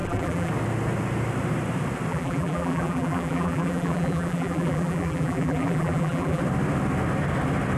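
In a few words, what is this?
train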